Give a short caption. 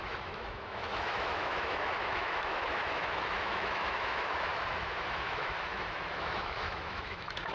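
Lakeshore wind and water.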